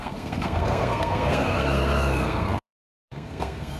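Two-wheeler's engine pulling away, its whine rising and then easing over a low rumble. After a short break in the sound, a stretch of rustling with a few knocks.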